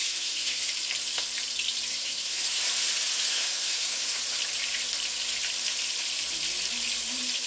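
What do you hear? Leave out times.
Seasoned chicken pieces browning in hot oil.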